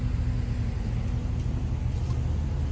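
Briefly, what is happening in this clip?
Steady low machinery rumble with a hum, like a generator or engine running.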